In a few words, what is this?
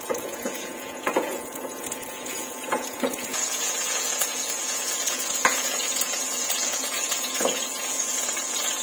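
frying pan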